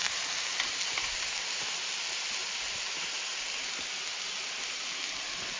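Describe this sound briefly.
Hamburger patties sizzling in a frying pan on a portable butane camp stove.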